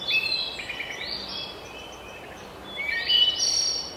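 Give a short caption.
Small songbirds singing in short, high chirping phrases, several overlapping, over a light steady hiss.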